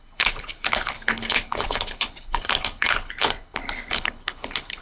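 The packaging of a small magnetic needle minder being worked open by hand: irregular crinkling and tearing with many sharp little clicks.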